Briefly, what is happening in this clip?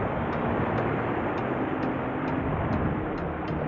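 Steady wind and sea noise on the microphone.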